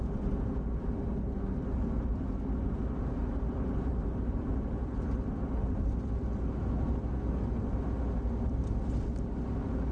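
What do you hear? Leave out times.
Opel Blazer SUV heard from inside the cabin at highway speed: the engine running steadily under load with road and wind noise, as the car gathers speed slowly from about 96 to 106 km/h.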